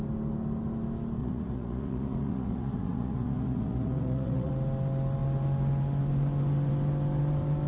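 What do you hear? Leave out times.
BMW M4 Competition's twin-turbo inline-six at full-throttle acceleration, heard from inside the cabin.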